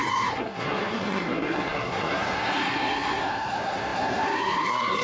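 FPV quadcopter's brushless motors and propellers whining, the pitch sweeping up and down with the throttle. The whine falls away sharply about half a second in and again near the end, when the throttle is cut as the quad rolls inverted, then climbs back.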